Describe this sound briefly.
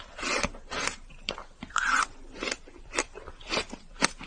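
Close-miked mouth sounds of chewing a bite of ice cream bar.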